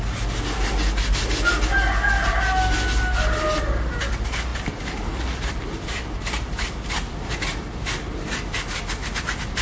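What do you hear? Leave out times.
A rag rubbing a finish from a tin into a small turned wooden part in quick repeated strokes.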